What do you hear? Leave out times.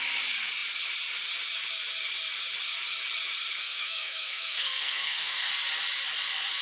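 Electric angle grinder with a sanding disc running steadily and sanding a wooden block: a high motor whine mixed with the rasp of abrasive on wood.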